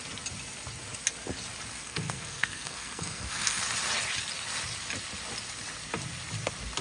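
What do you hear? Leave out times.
Food frying in a skillet: a steady sizzle with frequent sharp clicks of a utensil against the pan.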